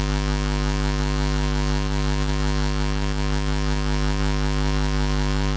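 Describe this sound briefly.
Steady electrical mains hum: a low, unchanging buzz with a stack of higher overtones above it.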